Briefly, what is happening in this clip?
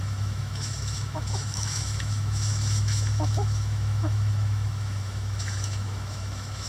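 Backyard hens clucking softly while scratching through pine-needle litter, over a steady low hum that shifts in pitch now and then.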